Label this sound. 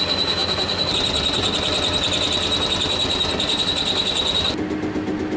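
lathe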